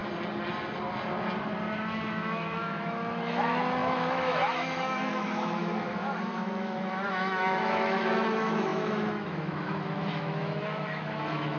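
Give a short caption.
A pack of four-cylinder Lightning 4 compact race cars running at racing speed, their engines overlapping in a steady drone.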